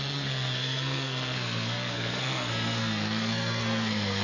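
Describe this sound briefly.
Pro Farm class pulling tractor's diesel engine running flat out under load while pulling the sled, a loud steady drone.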